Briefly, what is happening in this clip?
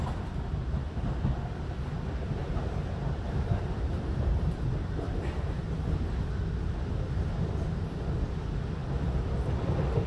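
Steady running rumble of a Taiwan Railway EMU900 electric multiple unit, heard from inside the passenger car while the train is moving.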